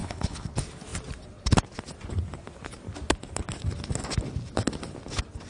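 Microphone handling noise: irregular knocks, clicks and rustles as the microphone is moved and fitted.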